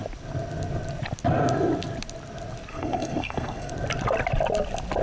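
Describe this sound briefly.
Underwater water noise as a spearfishing diver swims over a reef.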